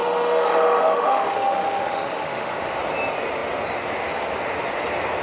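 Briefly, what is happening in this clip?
Model freight train running past close by on the layout track: a steady rumble of wheels and motors on the rails.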